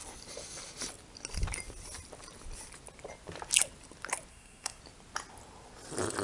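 Close-up chewing of a rolled pancake (blin): scattered short mouth clicks. A sip from a glass mug comes near the end.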